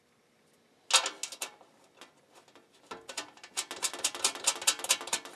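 Small steel bolts and nuts clicking and rattling against the cart's painted sheet-steel panels as they are fitted by hand, left loose and not tightened. A sharp burst of clicks starts about half a second in, and a denser run of quick clicks follows in the second half.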